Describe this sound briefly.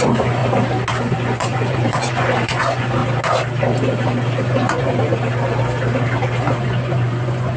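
Metal spoon scraping and clinking irregularly against a stainless steel wok as sautéed alamang (tiny salted shrimp) is stirred, with the oil sizzling. A steady low hum runs underneath.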